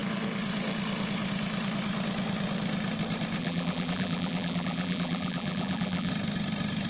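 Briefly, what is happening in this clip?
Saito 60cc three-cylinder four-stroke radial engine of a 1/5-scale Westland Lysander RC model, heard at a distance as the model flies its approach.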